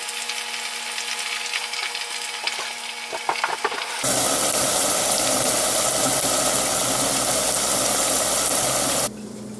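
Breaded globemallow stems deep-frying in hot oil in a fry basket, a steady sizzle. It is fainter at first with a few light clicks, jumps suddenly louder about halfway through for some five seconds, then cuts off abruptly near the end.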